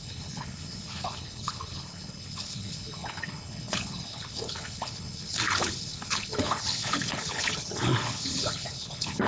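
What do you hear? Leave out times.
Wooden canoe and a gill net being paid out into a lake: scattered knocks on the hull and water sloshing.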